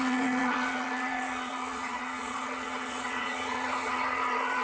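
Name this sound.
blender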